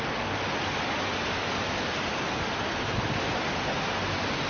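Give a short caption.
Steady rain on an umbrella held overhead, mixed with the hiss of traffic on a wet road.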